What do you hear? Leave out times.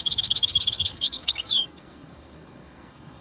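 A finch singing.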